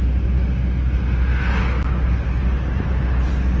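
Inside a moving car's cabin: steady engine and road noise with a strong deep rumble.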